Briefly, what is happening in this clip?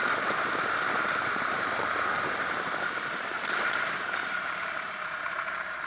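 Harley-Davidson Electra Glide's V-twin engine running while the motorcycle is ridden, with wind rushing over a microphone mounted low by the engine.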